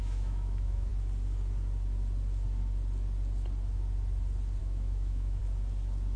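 Steady low hum of background noise with no other sound; it neither rises nor falls.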